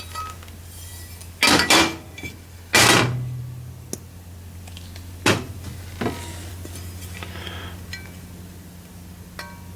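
The aluminium cam cover of a 1961 Harley-Davidson XLCH Sportster being handled and set down on a steel workbench: about five sharp metal clanks, the loudest about two and a half seconds in with a short ring, over a steady low hum.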